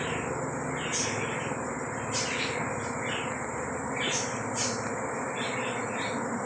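Honeybee swarm in flight, thousands of bees making a dense steady hum, with short higher swells every second or so.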